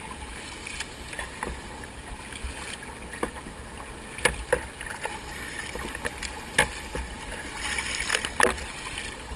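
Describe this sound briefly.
Fluid Bamba sit-on-top plastic kayak being paddled on the sea: paddle strokes and water washing along the hull. There are scattered sharp knocks.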